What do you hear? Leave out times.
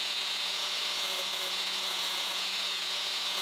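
Angle grinder running and grinding small steel pieces: a steady motor whine over a harsh grinding hiss.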